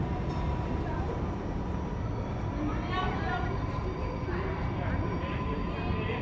Soundscapes > Urban
Recording of passing train at the station platform
passing, railway, station, train, voices